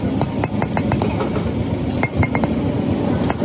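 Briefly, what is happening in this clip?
Sharp metallic clinks of a steel hand tool tapping down on the valve stem seals of an aluminium cylinder head, in three quick clusters of four to six taps, over a steady low background rumble.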